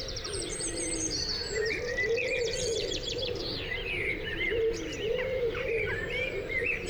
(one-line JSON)
{"title": "Dawn, Malvern, UK - 4am", "date": "2021-06-09 04:00:00", "description": "Again recorded from 4am but this time the microphone rig is on the other side of the roof facing west towards the Malvern Hills a few hundred yards away and rising to around 1000 feet at this point. The roof has another feature facing the right hand mic which seems to produce an effect visible on the computer. At 9'47\" my neighbour about 30 yards away across the road comes out to collect his milk and says \"Morning Birdies\" which stops all the most local bird calls for a time. Around 23'00 I think that is the Muntjac trying to make itself heard.This is another experiment with overnight recordings of longer duration.\nMixPre 6 II with 2 x Sennheiser MKH 8020s in a home made wind baffle.", "latitude": "52.08", "longitude": "-2.33", "altitude": "120", "timezone": "Europe/London"}